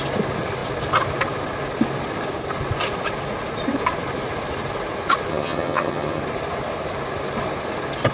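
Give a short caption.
Steady whir of an electric pedestal fan.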